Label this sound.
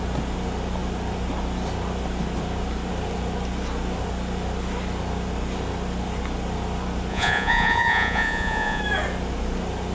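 rooster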